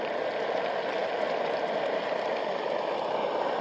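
MSR XGK multi-fuel stove running flat out on low-grade diesel, its pressurised burner giving a steady rushing roar that the cook calls "totally raging", with chicken frying in oil in the pot above it.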